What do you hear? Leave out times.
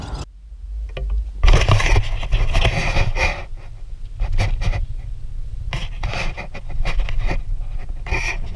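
Handling noise on the camera and its pole: irregular scraping and rubbing with low wind rumble on the microphone.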